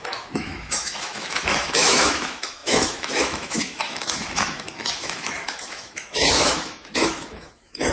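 Noodles being slurped and chewed at close range, in several long, noisy slurps, mixed with the crinkle and tear of a plastic snack wrapper.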